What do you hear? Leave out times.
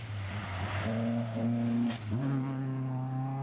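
Rally car engine on a gravel stage.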